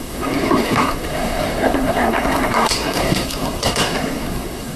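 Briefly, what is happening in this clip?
Pizza cutter wheel rolling through a tomato cake and scraping on the plate beneath.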